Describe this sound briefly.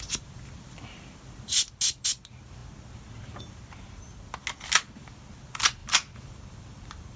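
Sharp plastic-and-metal clicks and clacks of a KWA USP airsoft gas-blowback pistol being handled: magazine worked, slide pulled back and let go, including a quick run of three clicks and later a pair.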